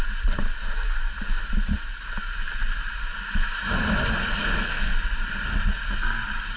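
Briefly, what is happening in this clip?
Wind buffeting the microphone in gusts over a constant deep rumble.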